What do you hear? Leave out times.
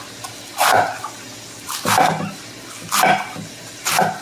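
Chef's knife slicing through a raw head of green cabbage onto a wooden cutting board.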